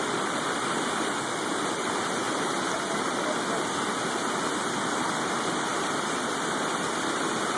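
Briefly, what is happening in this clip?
Rain-swollen creek in flood, churning white water rushing and pouring over the top of a bridge as a steady, unbroken rush of water.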